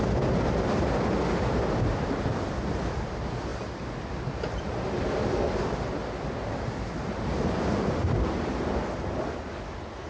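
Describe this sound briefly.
Ocean waves and wind.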